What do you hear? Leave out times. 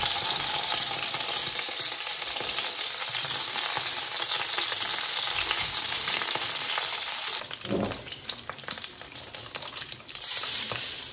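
Food sizzling as it fries in a pan, a fine steady hiss.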